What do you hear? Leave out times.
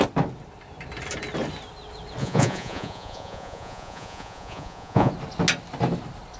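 A dirt bike being rolled down an aluminium loading ramp from a pickup bed: scattered metallic knocks and clanks from the ramp and bike.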